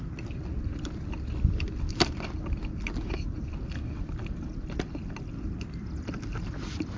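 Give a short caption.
Someone chewing fried white perch, with small mouth clicks and smacks scattered through, over a steady low rumble.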